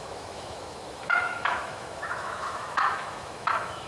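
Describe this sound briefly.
Wild turkeys gobbling over and over in hardwood timber.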